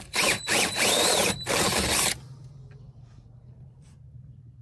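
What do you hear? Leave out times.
Cordless drill boring a hole through a timber wall top plate.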